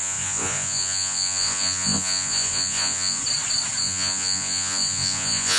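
Night insects, crickets, calling: a steady high-pitched trill all through, and from about half a second in another insect chirping in an even pulse, about six chirps a second. A short loud noise cuts in just before the end.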